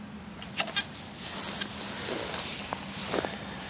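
Garrett AT Gold metal detector giving faint, erratic chatter with no target under the coil, and a short beep just before the end: the false signalling that the owner cannot stop by changing discrimination, frequency or sensitivity.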